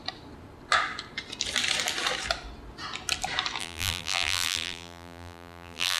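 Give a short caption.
Baking paper rustling and crinkling as it is peeled away from a baked sponge cake, in several crackly bursts with sharp clicks.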